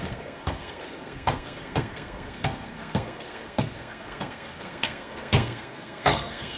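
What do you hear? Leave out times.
A football being juggled by a barefoot player.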